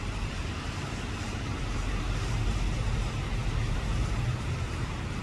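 City street traffic: a steady low engine rumble of passing vehicles, swelling slightly in the middle.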